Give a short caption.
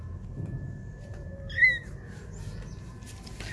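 Very young kittens, about three weeks old, mewing.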